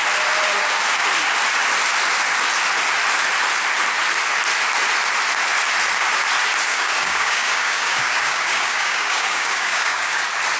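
Audience applauding steadily: a dense patter of many hands clapping that eases slightly toward the end.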